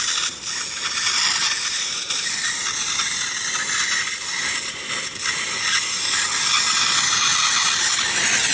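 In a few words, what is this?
brazing torch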